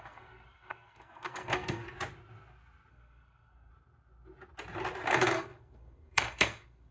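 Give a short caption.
Mechanical clicks, clatter and knocks from handling a Samsung DVD-V2000 DVD/VCR combo.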